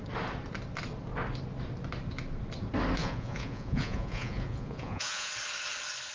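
An egg is knocked against the rim of a plastic food processor bowl and broken open, with small taps of shell. About four and a half seconds in, the food processor is switched on and runs with a loud, steady whir, blending the wet dough.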